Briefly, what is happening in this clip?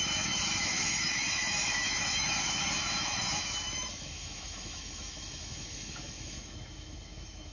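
Railway passenger coaches rolling slowly in reverse, their steel wheels squealing on the rails with several high, steady tones at once over a low rumble.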